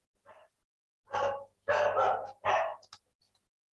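A dog barking in the background: three short barks in quick succession, starting more than a second in.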